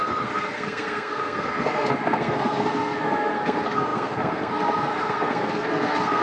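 A WDP4D diesel locomotive's multi-tone horn sounding long blasts a few coaches ahead, starting about a third of half a second in, with a couple of brief breaks. The coach's wheels clatter over the rail joints underneath.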